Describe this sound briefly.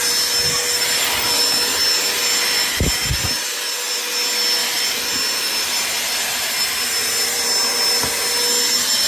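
Dyson DC16 (Root 6) cordless handheld vacuum with a crevice tool running steadily: a high, even motor whine over rushing air.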